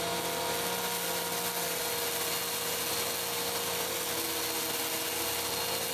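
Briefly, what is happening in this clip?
Bissell upright vacuum cleaner running steadily on carpet, a motor whine over a strong rush of air, pushed in slow passes to pick up spilled rice and grit.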